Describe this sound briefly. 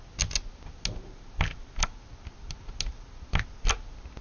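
Clicky blue low-profile mechanical key switch on a Logitech MX Mechanical keyboard, pressed again and again by a finger with the keycap off.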